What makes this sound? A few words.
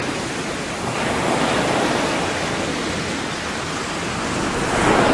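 ocean waves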